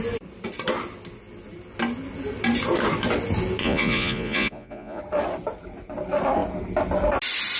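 Dry rice pouring into an aluminium pressure cooker, then a metal slotted spoon stirring rice and vegetables in it, clinking and scraping against the pot. Near the end, a loud hiss lasting under a second.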